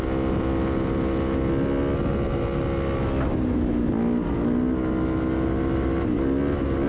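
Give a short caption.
Dirt bike engine under throttle.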